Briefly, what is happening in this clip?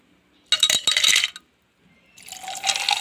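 A metal muddler knocking as it crushes lime wedges and mint leaves in a glass pitcher.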